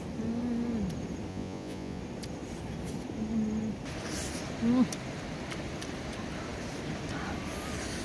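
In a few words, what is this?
human voice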